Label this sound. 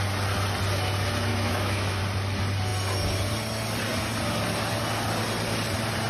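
band sawmill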